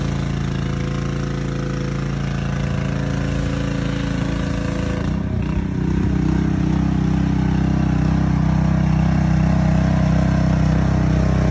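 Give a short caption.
A small engine running steadily.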